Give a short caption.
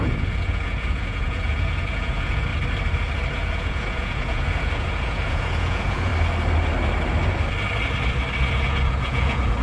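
1970 Ford 8000 dump truck's engine running steadily while the hydraulic hoist tips the dump bed up and back down.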